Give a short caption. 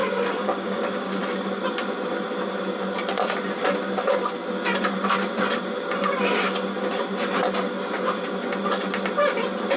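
Grooming scissors snipping through a rabbit's fur, a run of short, irregular clicks, over a steady background hum.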